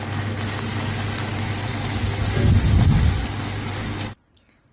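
Vegetables and pepperoni sizzling steadily in a hot frying pan, with a short louder spell of stirring about three seconds in. The sizzle cuts off abruptly a little over four seconds in.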